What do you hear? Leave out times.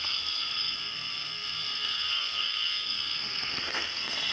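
Night chorus of insects.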